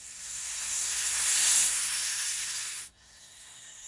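Horned viper hissing: one long, loud hiss that swells and then cuts off abruptly about three seconds in, followed by a quieter hiss.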